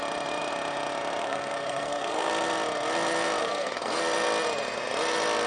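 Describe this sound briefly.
Electric ducted fan of an RC model F-16 jet whining steadily in flight.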